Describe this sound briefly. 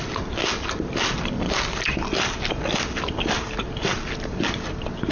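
A dog chewing and crunching on something hard.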